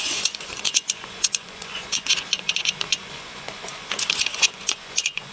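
Scattered light clicks and taps of a paintbrush being dipped and knocked in a small plastic paint pot and worked over a paper sheet, irregular and a few to the second.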